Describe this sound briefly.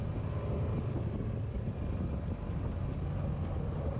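Off-road vehicle engine running on a trail ride.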